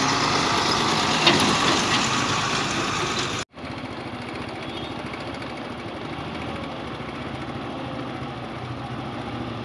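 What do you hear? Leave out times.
Heavy diesel truck engines running as trucks drive past on a gravel road, a steady low engine drone that swells as the first truck passes.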